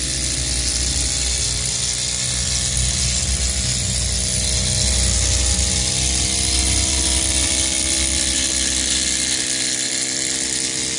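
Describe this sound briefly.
Miniature model traction engine running as it drives along: a steady high whir with a constant hiss, its pitch drifting slightly up and down.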